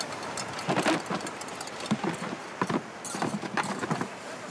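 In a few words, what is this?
clacks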